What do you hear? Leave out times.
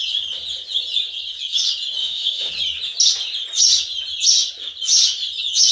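Young chicken chicks peeping continuously in a dense, high-pitched chorus.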